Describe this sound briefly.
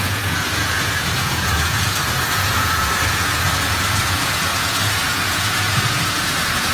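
Märklin H0 model freight train, a 3072 diesel locomotive and its wagons, running on metal M-track.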